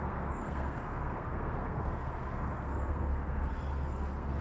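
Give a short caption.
Outdoor ambience.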